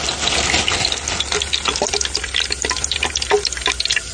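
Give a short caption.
Breaded fish sizzling in a pot of hot frying oil, the oil bubbling with a steady hiss and many quick crackles and pops as the pieces go in.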